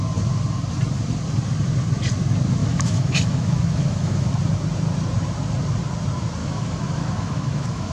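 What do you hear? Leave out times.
Steady low outdoor rumble, like distant road traffic.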